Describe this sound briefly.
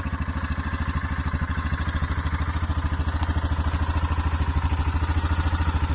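Yamaha Kodiak 450 quad's single-cylinder four-stroke engine running steadily.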